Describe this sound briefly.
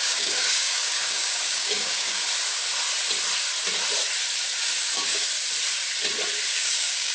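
Bean sprouts sizzling as they are stir-fried in a hot aluminium wok, with a metal spatula scraping through them and a few sharper knocks of the spatula against the pan.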